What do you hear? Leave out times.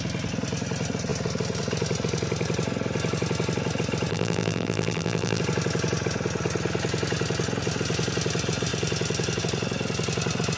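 1973 CZ 125 Sport's single-cylinder two-stroke engine idling steadily.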